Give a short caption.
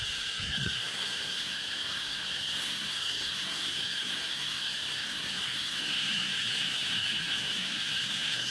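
A steady, high-pitched chorus of calling insects and frogs.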